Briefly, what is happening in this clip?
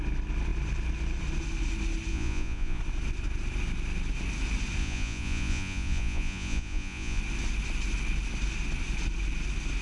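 Car driving at steady road speed, heard from a camera mounted on its hood: engine and road noise under a heavy low wind rumble.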